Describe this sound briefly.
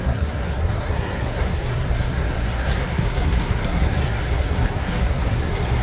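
A freight train of tank cars and covered hoppers rolling steadily past, heard from inside a car, with heavy rain falling on the car's roof and windshield.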